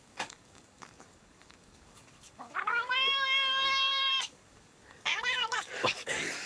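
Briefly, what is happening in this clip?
Domestic cat making odd, drawn-out gurgling yowls while being scratched under the chin.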